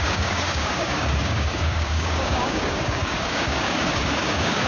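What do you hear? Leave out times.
Sea surf breaking and washing up a sandy shore in a continuous rush.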